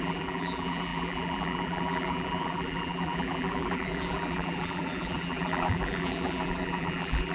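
JCB 4DX backhoe loader's diesel engine running under load with a steady hydraulic whine as the backhoe digs, swings and dumps soil into a tipper truck. A few low thumps near the end.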